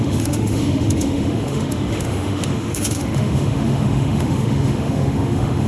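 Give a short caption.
Steady low hum of a supermarket's refrigerated display cases and store background.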